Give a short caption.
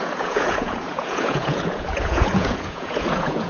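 Shallow creek water running.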